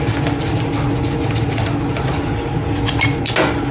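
Quarter-inch nut driver turning out the screws of the breaker-points cover on a Briggs & Stratton small engine: faint small metal ticks, then two sharp metallic clicks about three and a half seconds in, the second the louder.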